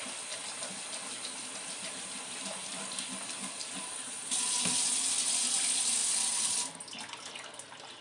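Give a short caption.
Kitchen tap running onto sprouting seeds in a plastic colander, the water splashing and draining into a stainless steel sink.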